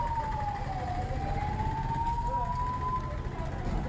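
Emergency vehicle siren wailing: one tone that slides down over the first second, climbs back over the next two seconds and then holds. Low street rumble and voices lie beneath it.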